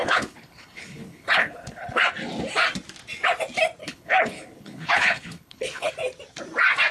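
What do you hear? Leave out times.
A puppy yapping in short, high barks, again and again in an irregular series, as it guards its food bowl from a bigger dog.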